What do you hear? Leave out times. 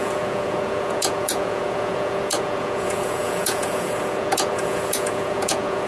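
Emotator 105TS rotator control box running, its indicator motor driving the gear train through a new rubber drive band: a steady hum with scattered light ticks, about ten of them at uneven spacing.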